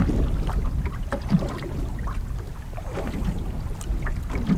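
Wind buffeting the microphone over open water: a steady low rumble, with a few faint clicks and rustles of hands working a lure out of a weed-tangled fish.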